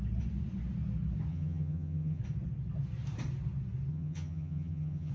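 A steady low rumble with a few faint, short clicks scattered through it, about five in all.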